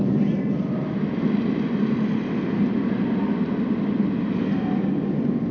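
Granite curling stone rumbling steadily as it slides down the pebbled ice.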